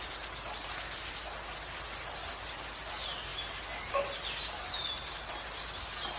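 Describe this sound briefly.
Steady rain falling, with birds calling through it.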